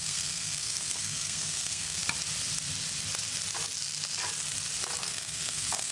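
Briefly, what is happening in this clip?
Shrimp frying in a hot steel frying pan: a steady sizzling hiss, with light clicks and taps scattered through the later part.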